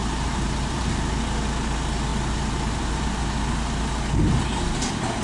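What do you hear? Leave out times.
Heavy truck diesel engine running steadily at low revs as the oversize-load convoy creeps along.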